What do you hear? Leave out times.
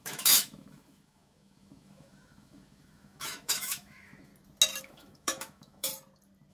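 Metal spoon stirring dal in a pressure cooker, clinking and scraping against the pot.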